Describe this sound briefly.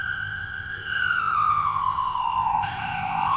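Ambulance siren wailing.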